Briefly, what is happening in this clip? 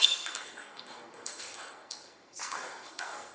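A plastic table tennis ball being struck back and forth with rubber-faced bats and bouncing on the table in a rally.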